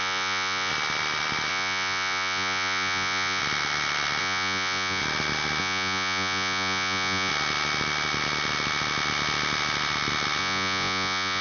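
Bosch GBH 200 hammer drill running steadily under load, its masonry bit boring quickly into a stone slab.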